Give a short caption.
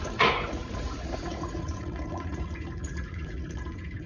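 American Standard Cadet toilet on a flushometer valve flushing.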